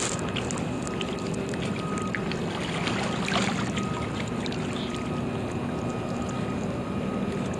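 Steady outdoor ambience at the water's edge: wavelets and wind making an even wash, under a faint steady hum, with a few light ticks.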